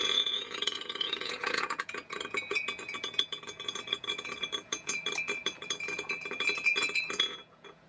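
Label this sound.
stir bar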